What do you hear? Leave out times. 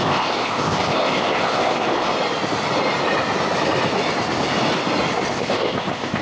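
JR Freight container train passing close by.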